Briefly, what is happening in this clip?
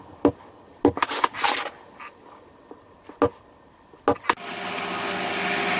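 Thin wooden boards shuffled on a workbench.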